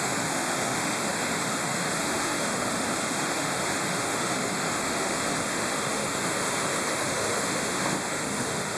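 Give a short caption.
Big Sioux River waterfall in high flood: heavy brown water pouring over rock ledges into churning white water, a steady loud rush without a break.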